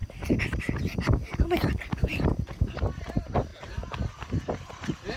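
A phone being jostled hard in a scuffle: a rapid, irregular run of thumps and knocks on its microphone, with wordless vocal sounds over them.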